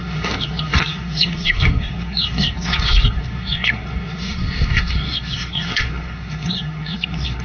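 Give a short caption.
Chickens clucking with many short, high, falling calls throughout. A few knocks from the work on the coop.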